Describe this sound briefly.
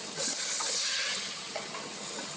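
Automatic bag-packaging machine running.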